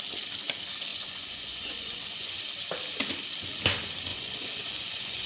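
Chicken gizzards in masala sizzling steadily as they fry in a pan, with a few knocks of the wooden stirring spoon against the pan; the loudest knock comes about three and a half seconds in. The masala is being fried down until its raw taste cooks off.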